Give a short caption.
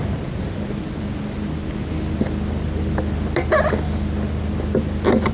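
Red plastic gasoline can having its spout and cap unscrewed and handled: a run of short, irregular plastic clicks and knocks, over a steady low hum.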